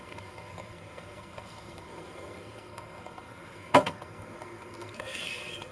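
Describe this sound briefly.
Badgers and foxes feeding on scattered food: faint, irregular clicking and crunching over a low steady hum.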